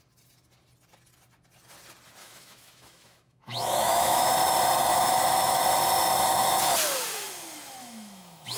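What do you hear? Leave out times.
Electric balloon pump switched on and off.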